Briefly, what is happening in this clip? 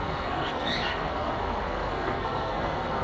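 Steady rushing background noise.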